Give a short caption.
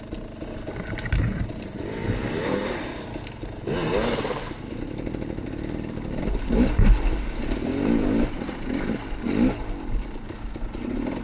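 Off-road dirt bike engine revving up and down while riding.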